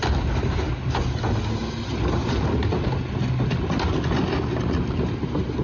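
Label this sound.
garbage truck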